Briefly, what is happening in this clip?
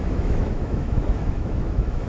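Wind rushing over the microphone of a moving scooter, a steady low rumble, with the 2016 Vespa Primavera 150's small single-cylinder engine running underneath at cruising speed.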